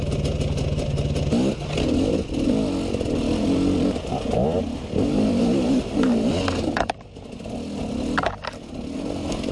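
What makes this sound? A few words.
dirt bike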